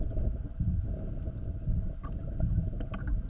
Lithuania, Mindunai, wooden footbridge
contact microphones placed between the planks of wooden footbridge
July 2014